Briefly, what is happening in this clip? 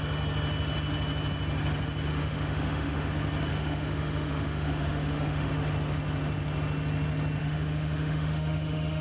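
Truck-mounted Scavenger street sweeper running its equipment: a steady engine and vacuum-blower hum.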